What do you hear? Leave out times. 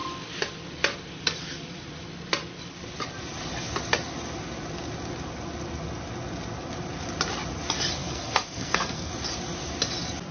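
Chicken fried rice stir-frying in a wok: a steady sizzle, with the spatula scraping and clacking against the wok a dozen or so times as the rice is tossed.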